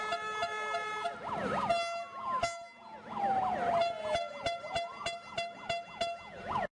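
Protest noisemakers: sirens wailing, with quick up-and-down yelps and slow falling sweeps, over long steady horn blasts. All of it cuts off suddenly near the end.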